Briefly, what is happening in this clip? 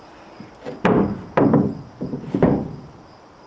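Wooden soffit boards knocked and tapped into place overhead.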